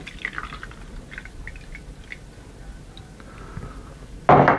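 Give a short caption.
Water poured into a drinking glass.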